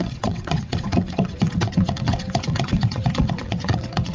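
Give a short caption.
Metal fork beating a thick flour batter in a plastic tub, with rapid, uneven clicking as the fork strikes the sides and bottom of the tub.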